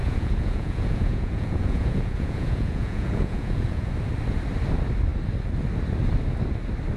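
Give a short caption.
Steady rush of airflow buffeting the onboard camera's microphone on an FPV model aircraft in flight, with a faint steady high whine underneath.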